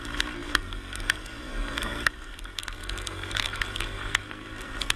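Kawasaki KLX110 pit bike's small single-cylinder four-stroke engine running while ridden, its pitch swelling and dropping back a few times as the throttle is worked. Scattered sharp ticks come over it.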